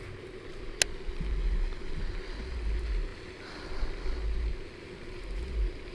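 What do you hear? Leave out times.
Wind buffeting the microphone in uneven low gusts, over a faint steady hum.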